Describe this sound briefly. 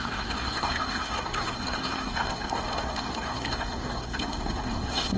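Beaten eggs poured into a hot buttered skillet, sizzling in a steady, quiet hiss.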